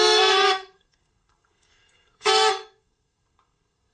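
Diple, the Dalmatian wooden double reed pipe, blown by mouth without its bag in short test notes: a held two-pitch reedy note that stops just under a second in, then one brief blast about two and a half seconds in.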